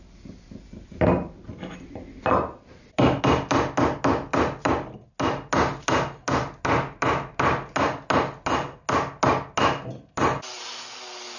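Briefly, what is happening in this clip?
Rusty iron railroad spikes clanking as they are set down on a workbench.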